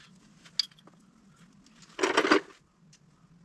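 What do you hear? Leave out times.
Metal hand tools and bolts clinking and rattling, with runs of quick clicking from a socket ratchet tightening the winch mounting bolts.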